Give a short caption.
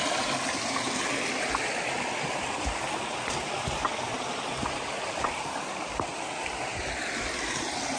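Small creek waterfall rushing and splashing steadily.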